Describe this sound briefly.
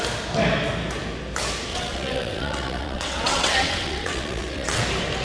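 Badminton rackets striking a shuttlecock in a rally, sharp hits at irregular intervals, with voices from around a large, echoing gym hall.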